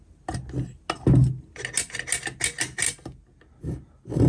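A run of sharp metallic clicks and taps, about three a second near the middle, with one heavier knock about a second in: a steel bolt and small parts handled against a Briggs & Stratton engine's aluminium crankcase cover. A softer rustle of handling comes near the end.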